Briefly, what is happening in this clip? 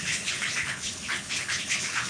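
Heavy rain falling, a steady hiss with irregular sharper splashes of drops landing close by.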